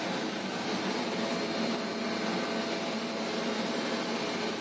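Auxiliary blowers running in the machine room of a WAG9/WAP7 three-phase electric locomotive: a loud, steady rush of air with a low hum and a faint high whine.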